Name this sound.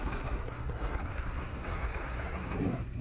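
mountain bike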